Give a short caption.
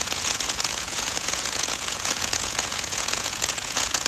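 Heavy rain falling steadily: a dense hiss of countless drops pattering on wet pavement.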